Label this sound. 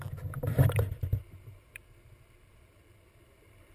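water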